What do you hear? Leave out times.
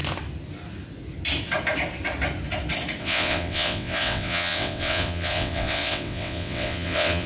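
Screwdriver turning out the screws of a gas water heater's burner cover.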